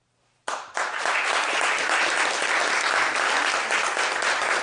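A moment of silence, then audience applause starts suddenly just over half a second in and continues steadily, many hands clapping with a few sharp individual claps standing out.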